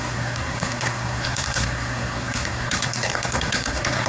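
Typing on a MacBook laptop keyboard: soft, irregular key clicks at an uneven pace, over a faint steady low hum.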